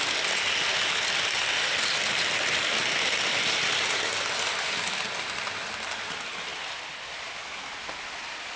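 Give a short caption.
HO scale model trains rolling on the layout's track.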